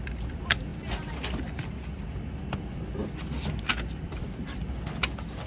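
Plastic CD jewel case being handled: several sharp clicks as the disc is pressed into the tray and the case is closed, the loudest about three and a half seconds in, with soft rustling between them over a steady low hum.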